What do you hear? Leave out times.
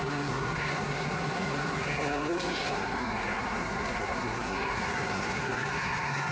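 Massey Ferguson 2620 tractor's diesel engine running steadily while pulling a seedbed cultivator.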